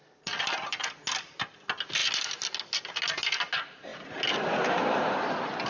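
Snooker balls clicking and clattering in a quick, irregular run of sharp clicks that lasts about three seconds, followed by a couple of seconds of audience noise.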